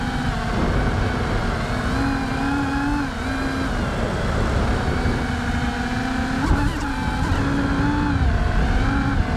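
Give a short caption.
FPV quadcopter's brushless motors and propellers whining, their pitch stepping up and down as the throttle changes, over low wind rush on the onboard microphone.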